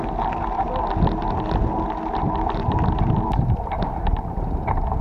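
Wind rushing over the microphone while riding a bicycle, with the tyres rolling over gravel and many small scattered clicks and crunches.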